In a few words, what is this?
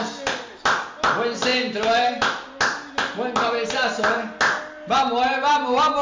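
hand clapping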